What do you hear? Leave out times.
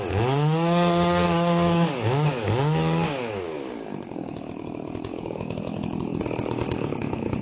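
Holzfforma G660 chainsaw's two-stroke engine, new and being broken in, revved to full throttle in repeated bursts as it cuts thin logs, the revs sagging under load and dropping back to idle between cuts.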